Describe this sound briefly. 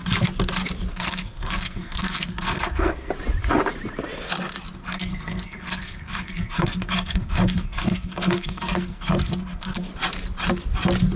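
Irregular, rapid clicking and scraping of a hand tool doing up a 10 mm bolt on a car's air intake.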